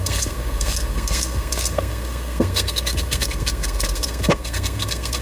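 A vegetable peeler scraping down a raw carrot in quick repeated strokes, each a short scratch, coming several a second in the second half. One louder knock about three-quarters of the way through.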